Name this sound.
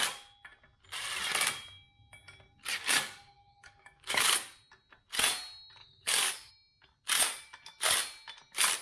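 impact driver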